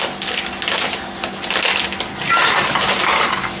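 A plastic popcorn bag crinkling as it is pulled open and handled, in irregular bursts, louder at first and again about two and a half seconds in, with the popcorn shifting inside.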